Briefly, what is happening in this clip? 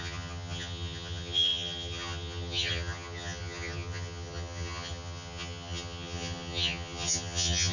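Budgerigars chirping and warbling in short high calls.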